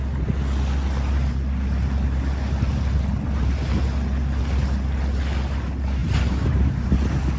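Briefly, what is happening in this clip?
A small boat under way on open water. A steady low hum sits under water rushing past the hull and wind blowing on the microphone.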